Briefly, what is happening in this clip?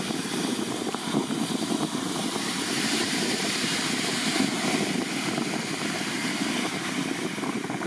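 ATR-72 twin-turboprop airliner climbing out after takeoff, its engines and propellers heard as a steady drone.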